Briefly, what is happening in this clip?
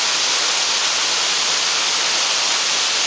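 Waterfall plunging onto rocks and into a pool.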